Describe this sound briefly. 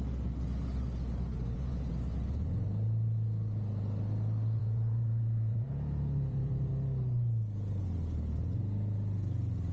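Car driving, with a low engine drone whose pitch steps up and down as the car speeds up and slows, over road noise.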